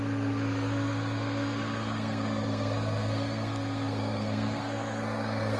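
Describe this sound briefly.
Tigercat 630D wheeled skidder's diesel engine running steadily as the machine drives around.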